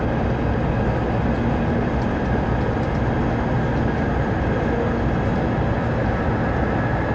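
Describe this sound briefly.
Interior running noise of a Taiwan High Speed Rail 700T trainset, heard inside the passenger cabin: an even rush of wheel and air noise with a faint steady hum.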